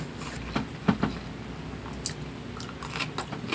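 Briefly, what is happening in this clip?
A person chewing a big mouthful of kimbap, seaweed-wrapped rice rolls, with the mouth closed. The chewing is faint, with scattered small clicks and wet mouth noises that come in clusters.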